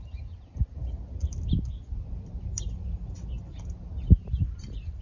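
Wild songbirds giving scattered short, high chirps over a low outdoor rumble, with one sharp thump about four seconds in.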